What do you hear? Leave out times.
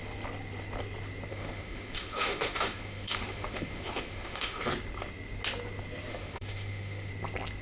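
Close-up chewing and biting of a man eating saucy butter chicken with his hands.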